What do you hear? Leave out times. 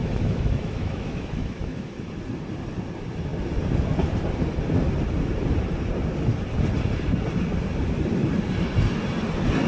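Passenger train running along the track, heard from on board: a continuous loud rumble of the wheels on the rails.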